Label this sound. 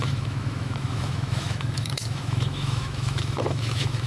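scissors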